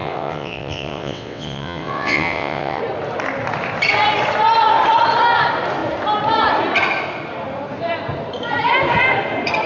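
A basketball bouncing a few separate times on a hardwood court, with players' voices calling out in the arena.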